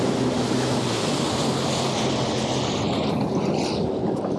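Sea-Doo GTX 300 personal watercraft running under way through choppy water: a steady rush of engine, hull and spray, with wind buffeting the microphone.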